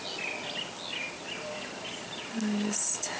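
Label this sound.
bird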